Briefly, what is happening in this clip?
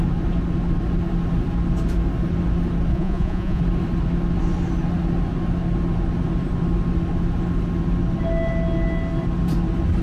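Streetcar heard from inside the car as it runs along the rails.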